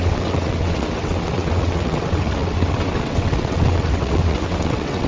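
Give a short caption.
Heavy downpour of rain falling steadily on a paved street and splashing on wet paving stones, a dense, even hiss of rain with no let-up.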